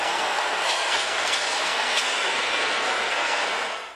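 Freight wagons rolling past close by, a loud steady rumble and clatter of wheels on the rails. It cuts off sharply near the end as the last wagon goes by.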